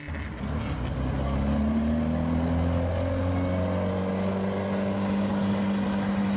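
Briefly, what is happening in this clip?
Sports car engine accelerating hard.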